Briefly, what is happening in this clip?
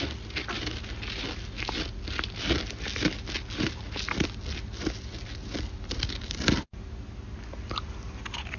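Close-up crunching as mouthfuls of packed snow are bitten and chewed, in a rapid, irregular run of crisp crunches.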